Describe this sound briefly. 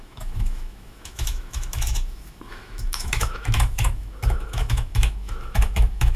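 Computer keyboard typing.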